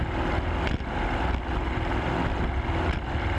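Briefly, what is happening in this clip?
Motor of a small racing garvey boat running steadily at high speed, with water rushing past the hull and scattered brief knocks as it slaps over the chop.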